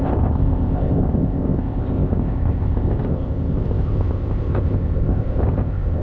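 Wind buffeting the microphone over the steady rumble and clatter of a moving freight train, heard from an open freight wagon, with a few thin squealing tones above the noise.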